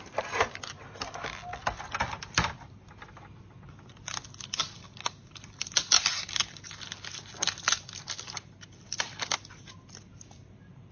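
Black adhesive tape being peeled off a cable inside an opened LCD monitor: scattered light clicks of plastic and metal parts being handled, then a run of crinkling, scratchy tearing about four and a half seconds in.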